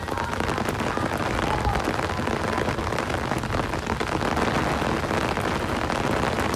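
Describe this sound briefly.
Steady rain falling on a wet garden, its paved paths and puddles: an even hiss of rain with many separate drops splashing close by.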